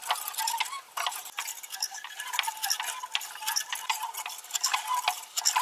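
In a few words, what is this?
digging tool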